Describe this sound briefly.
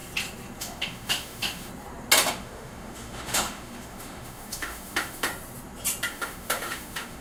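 Dishes and utensils clattering and clinking as they are washed and handled at a kitchen sink: irregular clanks, a few ringing briefly.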